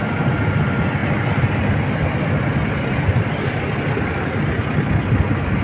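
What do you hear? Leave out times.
Steady rumble of an engine running at idle, with a faint steady whine above it.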